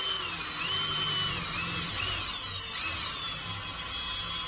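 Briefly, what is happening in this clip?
Cordless drill with a cobalt bit drilling a pilot hole through a stainless steel wall sheet.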